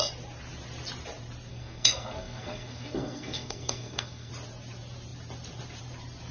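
A metal spoon and fork clinking and scraping against a ceramic plate while eating: several sharp clinks, the loudest about one and a half seconds in, with smaller ones a little later, over a steady low hum.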